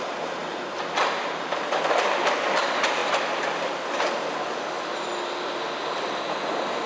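Street digging with a mini excavator: a steady mechanical hum. A run of sharp metal clanks and scrapes starts about half a second in and lasts about three seconds.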